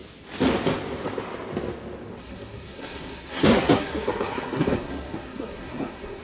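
Thunder over steady rain: two loud claps, one just under half a second in and another about three seconds later, each rolling off into a rumble, with smaller rumbles after.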